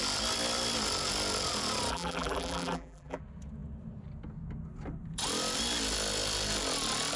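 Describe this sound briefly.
Cordless ratchet driving in the screws that hold a new blower motor resistor in the plastic heater box.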